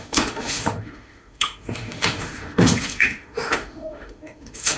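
Wet slurping and sucking as meat is sucked out of boiled lobster leg shells, in a string of short strokes mixed with small clicks of shell.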